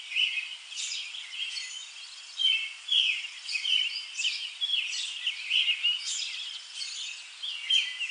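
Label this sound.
bird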